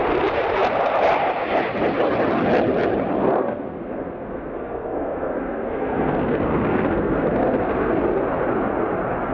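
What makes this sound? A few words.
jet aircraft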